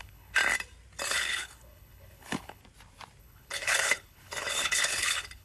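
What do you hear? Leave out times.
A series of irregular scrapes and clinks of hard objects being handled, about nine strokes with a slight ring to some of them.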